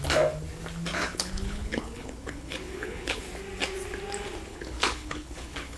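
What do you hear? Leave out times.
Close-miked eating: a bite into a soft flour-tortilla fish taco.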